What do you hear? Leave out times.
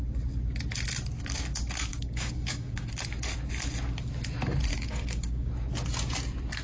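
Scissors snipping open a foil Pokémon trading-card booster pack: a scattered run of sharp snips and crinkles from the blades and the foil wrapper.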